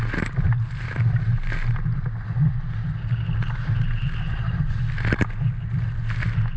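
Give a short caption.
Wind rumbling on the microphone of a small sailing dinghy under way, with water sloshing and splashing against the hull and several sharper splashes.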